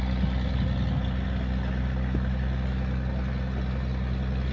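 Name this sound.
engine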